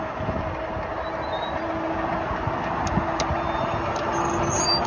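Level crossing barrier machine humming steadily as it raises the barrier boom, over a low rumble that grows slightly louder. A few faint ticks come in the second half.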